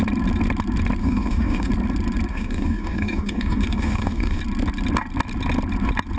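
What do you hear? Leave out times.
Dog scooter rolling fast over a gravel track: a steady, loud rumble of the wheels and frame vibration, picked up by a camera mounted on the handlebars.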